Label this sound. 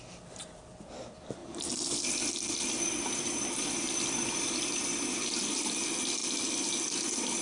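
water tap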